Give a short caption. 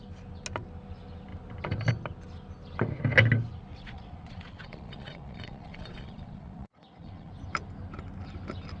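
Metal tools and scooter engine parts clinking and clanking in irregular knocks, with a spanner and holding bar worked on the Honda Dio's clutch bell and variator.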